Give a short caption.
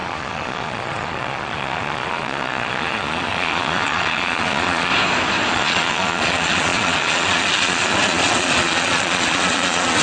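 Airbus A320 jet airliner on final approach.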